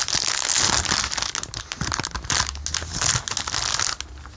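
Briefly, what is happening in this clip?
Plastic sweets bag crinkling and rustling as it is pulled open by hand.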